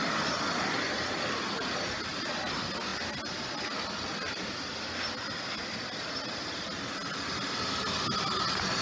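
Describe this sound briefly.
Iris Ohyama IC-C102 cyclone canister vacuum cleaner running steadily, its nozzle being pushed across a hard floor.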